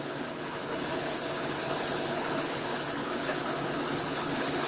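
Steady mechanical hum of food-truck kitchen equipment, such as a vent hood fan or generator, running at an even pitch. One sharp knock about three and a half seconds in.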